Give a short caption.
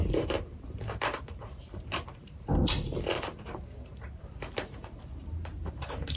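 A person biting and chewing a hard fried chicken foot close to the microphone: irregular crisp crunches, with a few heavier bites spread through.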